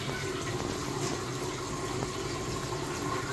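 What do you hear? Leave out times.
Beko front-loading washing machine filling: a steady rush of water running into the machine over a low steady hum.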